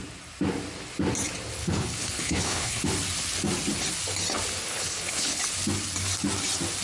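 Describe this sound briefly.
Sliced onions sizzling in hot oil in a metal kadai, with a spatula scraping and knocking against the pan as they are stirred.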